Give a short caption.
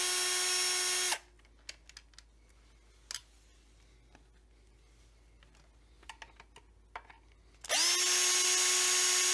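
Hand-held power drill running in short spells, driving screws on a chainsaw's housing: two brief whirs.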